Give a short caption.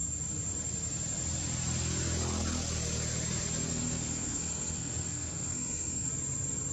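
Outdoor background: a steady high-pitched insect trill over a low rumble, with faint distant voices.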